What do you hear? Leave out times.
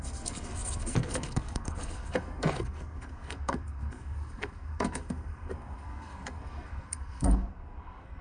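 Scattered clicks and knocks of hand-tool work on an old tractor.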